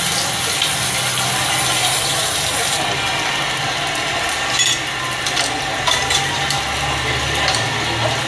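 Steady hiss of a small bowl of vegetable soup heating on a gas burner, which stops about two and a half seconds in. Then a few light clinks of metal tongs against a metal tray as toasted baguette slices are picked up.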